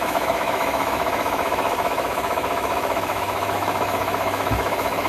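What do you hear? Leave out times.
Small model steam engine in a model launch, running steadily off its Kingdon boiler with an even mechanical rattle.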